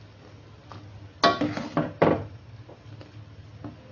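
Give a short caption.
Metal ladle knocking and scraping against a large aluminium pot as it stirs fish balls in broth.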